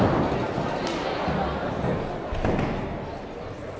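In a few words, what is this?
bowling ball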